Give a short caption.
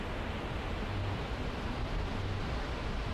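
Steady rushing noise of ocean surf breaking on a beach, with wind on the microphone.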